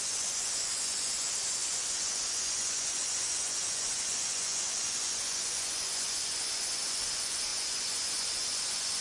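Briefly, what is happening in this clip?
Diesel-heated steam car wash machine running, with a loud steady hiss.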